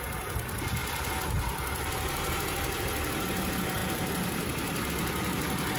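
Jaguar XJS 4.0-litre straight-six engine idling steadily, warmed up, heard close to the open engine bay. A steady low hum joins the idle about halfway through.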